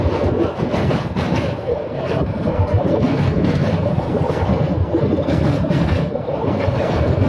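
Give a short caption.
Passenger train running at speed across a steel truss bridge, heard from on board: a loud, steady rumble and rattle of the wheels and carriages on the bridge.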